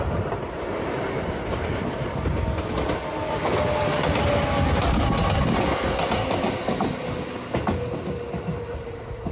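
A JR 213 series electric train passing close by: the rumble of wheels on rail builds, with a run of sharp clacks over the rail joints about halfway through and a faint falling whine, then drops away as the train moves off.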